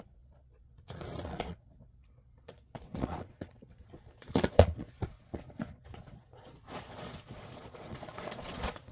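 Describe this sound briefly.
Cardboard shipping box being torn open and its contents handled: ripping and rustling, plastic packaging crinkling, and scattered knocks.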